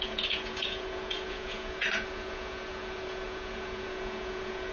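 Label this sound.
keyboard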